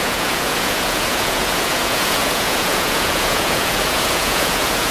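The Stehekin River rushing past steadily as it runs high and bank full.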